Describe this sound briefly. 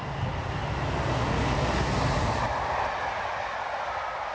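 DB Cargo Class 67 diesel-electric locomotive (two-stroke V12 diesel engine) passing close by with a train of coaches.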